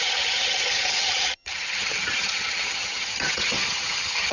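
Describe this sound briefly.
Diced corned beef and onions sizzling in butter in a small stainless steel pot.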